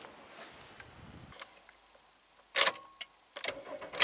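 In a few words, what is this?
car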